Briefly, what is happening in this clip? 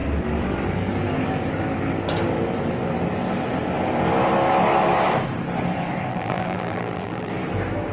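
Passing road traffic.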